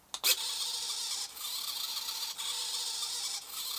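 A couple of sharp clicks, then a small RC servo whirring steadily as it drives back and forth, with a brief drop about once a second as it reverses.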